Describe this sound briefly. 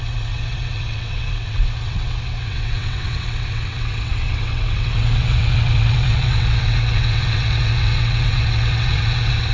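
2014 Yamaha YZF-R6 sport bike's inline-four engine idling steadily through its stock exhaust.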